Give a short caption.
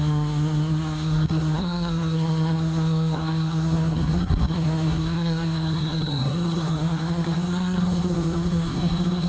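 Quadcopter's electric motors and propellers whirring steadily close to its own camera, the pitch wavering slightly as the drone holds and adjusts its flight.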